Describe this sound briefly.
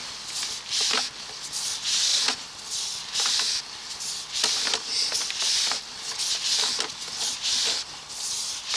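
Sewer inspection camera's push cable being pulled back out of the drain line.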